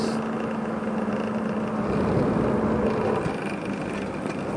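Small cooling-pad fans running close to the microphone, with a rough, uneven snoring noise. The snoring comes from a fan whose rotor pumps up and down on its shaft pin.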